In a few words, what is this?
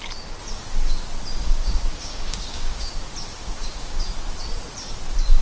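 bird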